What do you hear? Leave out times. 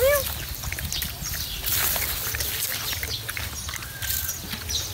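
Dogs eating and drinking from bowls: faint scattered clicks and rustles over a steady low rumble.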